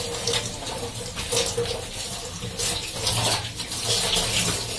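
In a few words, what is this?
sink tap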